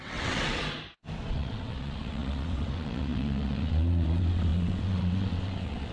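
A short whoosh, then a minibus engine running steadily, swelling louder around the middle as the bus pulls in.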